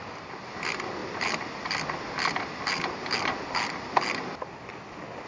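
Socket ratchet clicking on the back-swings as a bolt is worked, a steady run of short clicks about two a second that stops a little past the middle.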